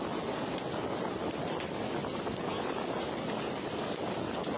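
Steady rushing of wind and churning sea water beside a fishing boat, with a few sharp clicks.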